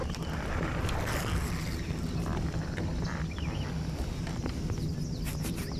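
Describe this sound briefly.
Baitcasting rod and reel handled through a cast.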